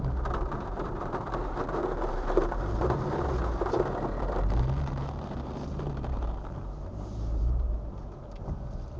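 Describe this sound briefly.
A car driving on a wet road in rain, heard from a dashcam inside the cabin.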